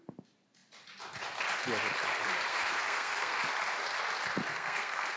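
Congregation applauding, swelling up about a second in and then holding steady.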